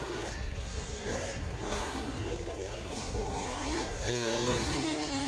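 Two-stroke dirt bike engine revving up and down several times under throttle, then holding a steadier, higher note near the end.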